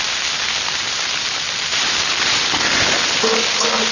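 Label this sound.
rain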